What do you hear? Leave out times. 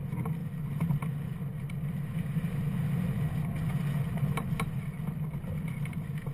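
Wind rushing past a hang glider's mounted camera microphone in flight: a steady low rumble that rises and falls a little.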